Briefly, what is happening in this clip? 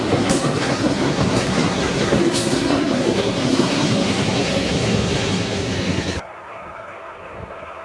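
Coal hopper cars of a BNSF coal train rolling past close by: a steady rumble of steel wheels on rail with clickety-clack over the joints.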